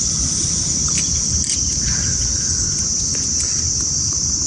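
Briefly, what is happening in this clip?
Steady, unbroken high-pitched drone of a summer insect chorus, over a low rumble.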